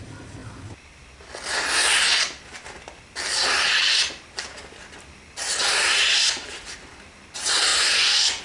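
Freshly sharpened plane blade, forged from truck leaf-spring steel, slicing through a hand-held sheet of paper to test its edge: four hissing cuts, each about a second long and growing louder as it goes, about two seconds apart, with a fifth starting at the end.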